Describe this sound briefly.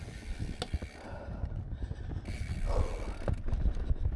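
A mountain bike rolling down rock and dirt trail, with the rear hub's freehub ratcheting as the rider coasts, under the rumble of the tyres and irregular knocks and rattles of the bike over the rock.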